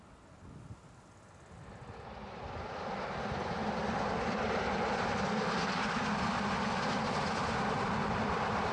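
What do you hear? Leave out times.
Steam locomotive 01 202, a German class 01 Pacific, drawing near and running by with its train.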